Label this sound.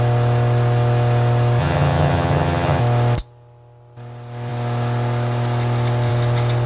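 AC compressor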